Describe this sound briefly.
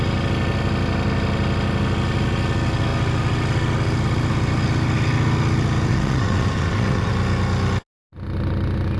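Workzone scroll saw running steadily as its blade cuts out letters in an elm board, a loud, even motor hum.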